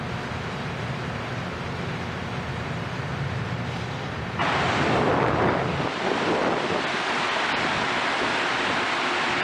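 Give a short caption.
Rubber-tyred Montreal Metro train noise: a steady low rumble.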